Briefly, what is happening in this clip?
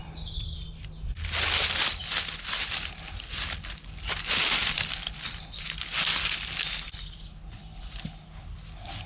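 Rustling and scraping of paracord being wrapped and pulled tight around three hardwood poles, with dry leaf litter crackling as the hands and knees move.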